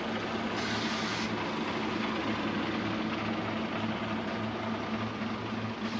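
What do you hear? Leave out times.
Coach bus's diesel engine idling close by as a steady low hum.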